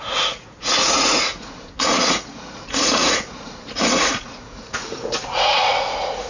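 A man blowing on steaming-hot ramen noodles to cool them: five short breathy puffs about a second apart, then a longer "haa" breath about five and a half seconds in, because the noodles are too hot.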